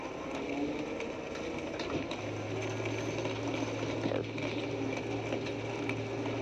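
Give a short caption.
Heavy tow truck's diesel engine running, heard from inside the cab as the truck pulls forward slowly, with small rattles and clicks.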